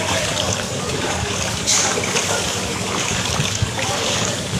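Floodwater sloshing and splashing as people wade knee-deep and push a small rescue boat through a flooded street, a little louder about two seconds in.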